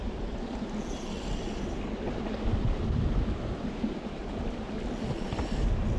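Steady wash of water and wind noise, with a higher hiss that swells twice.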